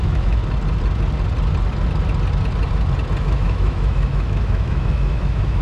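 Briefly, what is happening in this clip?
Vintage farm tractor engines running as a line of old tractors drives slowly past, a steady low rumble without a break.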